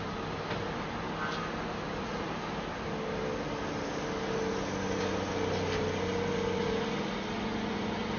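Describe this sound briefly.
Diesel engine of a Caterpillar 330C excavator with a grab, running steadily under working load as the machine slews.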